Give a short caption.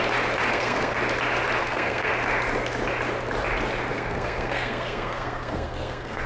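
Audience applauding.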